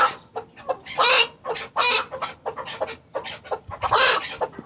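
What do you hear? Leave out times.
Chukar partridge calling.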